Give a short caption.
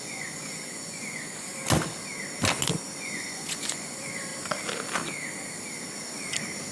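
Rainforest insect chorus.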